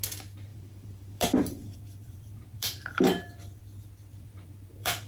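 A white chocolate bar snapped into pieces by hand over a glass bowl: sharp snaps with pieces clinking on the glass, three times about every second and a half, over a faint steady hum.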